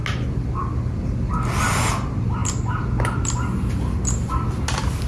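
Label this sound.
power button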